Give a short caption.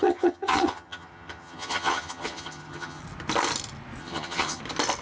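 Hard plastic crankbaits and their metal treble hooks clicking and clinking as they are sorted through in a plastic tackle box, in irregular sharp ticks.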